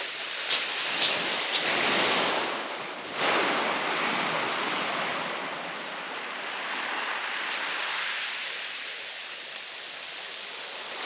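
Small waves breaking and washing over a shingle beach, the surge swelling and easing over several seconds. Three short sharp clicks in the first two seconds.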